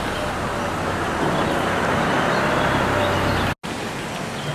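Street traffic noise: a motor vehicle passing close by, swelling to its loudest about three seconds in. The sound cuts out abruptly for an instant, then quieter street ambience follows.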